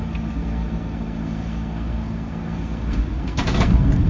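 Cummins Onan marine generator being started: a steady low hum while the start button is held, then a few clicks about three seconds in as the generator catches, with its low running rumble building toward the end.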